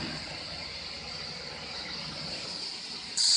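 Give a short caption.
Steady background machine noise.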